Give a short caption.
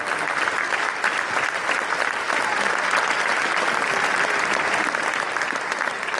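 Audience applauding.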